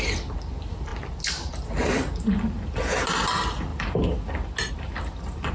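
Close-up eating of coconut chicken noodle soup: soft slurping and chewing of noodles, with a few light clicks of cutlery against the bowl.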